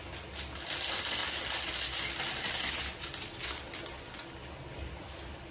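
Rapid clicking and rattling of metal kitchen utensils for about two seconds, then a brief scrape near the end.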